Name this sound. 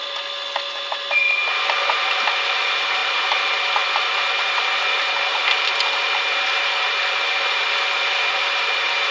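machine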